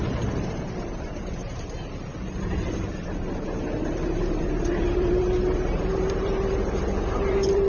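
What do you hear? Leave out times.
Engine of a small passenger ferry boat running steadily under way, with water noise against the hull.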